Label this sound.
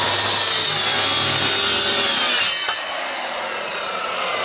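circular saw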